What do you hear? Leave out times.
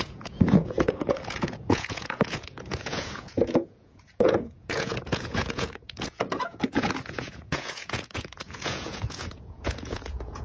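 Close-up handling of packaging: crinkling and tearing of plastic wrap and paperboard, with taps and scrapes as items are handled and set down on a table.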